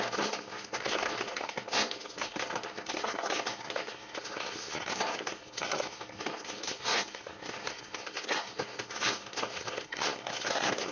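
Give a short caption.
Clanks and rattles of a Weber kettle grill's metal lid and grates being handled.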